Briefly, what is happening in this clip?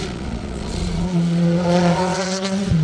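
Hyundai i20 R5 rally car's turbocharged 1.6-litre four-cylinder engine held at high revs as the car drives hard past on a tarmac stage.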